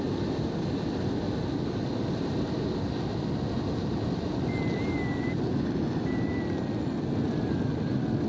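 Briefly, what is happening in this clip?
Electric longboard's wheels rolling fast over coarse asphalt: a loud, steady rolling rumble.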